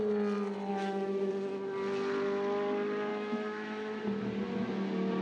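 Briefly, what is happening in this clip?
1983 Williams FW08C's Ford Cosworth DFY 90° V8 racing engine running at speed as the car passes.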